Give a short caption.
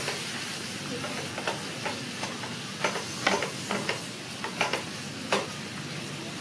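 Minced pork and chopped vegetables sizzling in a frying pan with a steady hiss. A wooden spatula stirs them.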